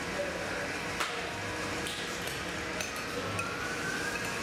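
A ramen spoon knocking and scraping against a ceramic bowl while the last noodles and broth are scooped out, a few sharp clinks over a steady restaurant din.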